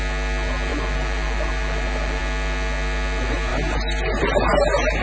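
Steady electrical mains hum: a low, constant buzz with a stack of overtones, the kind of hum an amplified stage sound system picks up. A brief, slightly louder patch of irregular noise comes about four to five seconds in.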